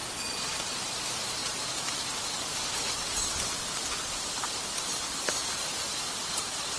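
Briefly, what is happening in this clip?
Steady rain falling, with scattered sharp drips.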